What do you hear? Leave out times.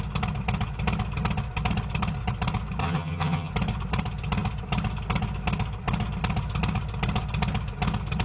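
Harley-Davidson Milwaukee-Eight V-twin with RCX 4-inch slip-on mufflers and Tormentor headers without a catalytic converter, heard at the tailpipes: it fires up and settles into a loud, pulsing idle.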